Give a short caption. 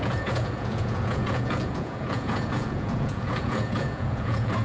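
Miniature railway train running along its track, heard from on board an open carriage: a steady low rumble with irregular clicks and clacks of the wheels over the rails.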